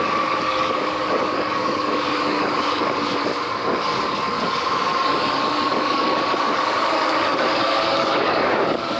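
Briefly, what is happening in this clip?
Electric bike motor whining at speed, its pitch drifting slowly up and down as the speed changes. Steady rushing wind and tyre noise run under it.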